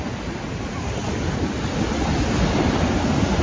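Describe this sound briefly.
Ocean surf breaking and washing up the sand, with wind buffeting the microphone in uneven gusts.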